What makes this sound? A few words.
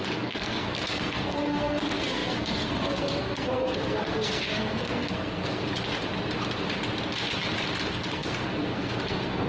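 room tone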